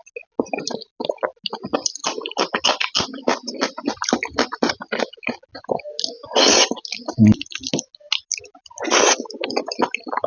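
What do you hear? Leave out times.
Close-miked wet chewing and lip-smacking of a person eating rice and curry by hand.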